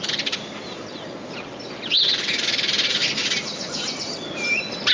Chemin des Ronferons, Merville-Franceville-Plage, France - Birds during the pandemic
From the window, birds during the covid-19 pandemic, Zoom H6 & Rode NTG4+
France métropolitaine, France, 20 April 2020